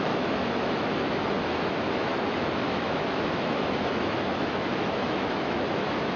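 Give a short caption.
Steady rushing noise of falling and churning water from Iguazu Falls and the river below them, even and unbroken throughout.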